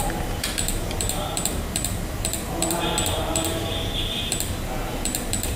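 Computer mouse clicking quickly and repeatedly, about twenty faint, irregular clicks, with one louder click a little after five and a half seconds in.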